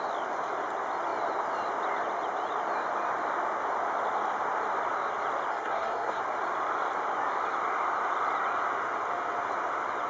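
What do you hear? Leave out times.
Boeing 737-500's CFM56-3 jet engines running at taxi power: a steady rushing engine noise that grows slowly louder as the airliner taxis closer.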